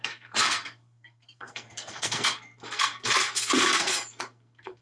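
Dishes, pots and pans clattering against each other and the dishwasher's wire racks as the racks are unloaded, in several separate bursts of rattling.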